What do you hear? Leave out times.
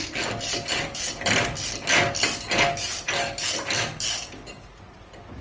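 Hand ratchet wrench clicking in long runs of quick clicks, broken by a few short pauses, as nuts are run off the front wheel spindle of a Ford TTB 4x4 axle.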